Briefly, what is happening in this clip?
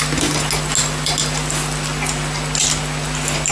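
Small sharp metal clicks and light scrapes of a fine steel tool working at an Elgin pocket watch mainspring barrel, coming irregularly with a few louder ticks, over a steady low electrical hum.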